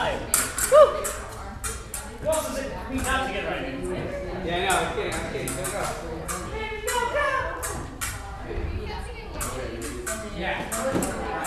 Robertson Gymnasium, Isla Vista, CA, USA - UCSB Fencing Practice
Recorded with a Zoom H4N recorder. UCSB Fencing practice on the upper floor of Robertson Gymnasium. Focus on Sabre fencing.